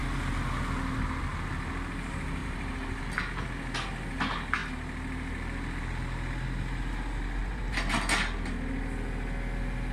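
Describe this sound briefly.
Komatsu PC30 mini excavator's diesel engine running steadily under work, with sharp metallic clanks from the bucket and linkage.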